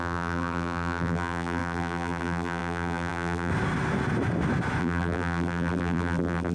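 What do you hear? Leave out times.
Steady road traffic noise: car engines and tyres running close by on a busy road.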